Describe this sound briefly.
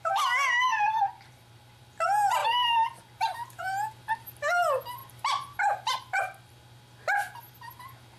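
Chihuahua howling in a long series of high, wavering calls, some drawn out and falling in pitch, others short and broken up like yips and whimpers.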